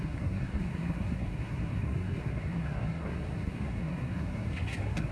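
Steady low rumble of an Airbus A380's cabin while the airliner taxis, its engines at low taxi power, with a few light clicks about four and a half seconds in.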